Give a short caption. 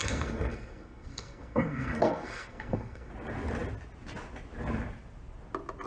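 Small hand tools clicking, scraping and clattering against the plastic base and wiring terminals of a Ninja pressure cooker as a stubborn part is worked loose.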